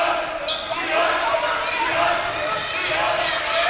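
Basketball being dribbled on a gym's hardwood floor, with voices from the crowd and benches chattering and calling out, echoing in a large gymnasium.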